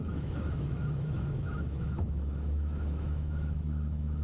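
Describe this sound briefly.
Autocar/Heil front-loader garbage truck's engine running steadily.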